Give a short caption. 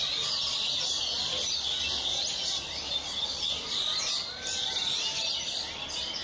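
A dense chorus of many birds chirping together: an unbroken tangle of quick, high-pitched chirps, with a few lower calls mixed in.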